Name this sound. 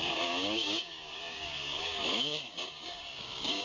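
dirt bike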